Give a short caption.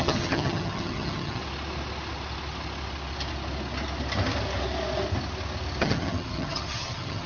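Automated side-loading garbage truck running steadily while its arm grabs a curbside cart, lifts it and empties it into the hopper. Sharp metal clanks from the arm and cart.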